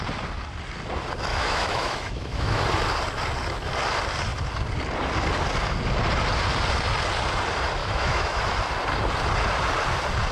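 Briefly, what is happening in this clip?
Skis sliding and scraping over snow with wind buffeting the microphone.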